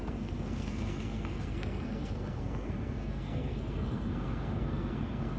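Steady low rumble of a moving vehicle, heard from on board.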